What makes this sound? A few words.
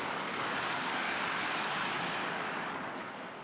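ice skates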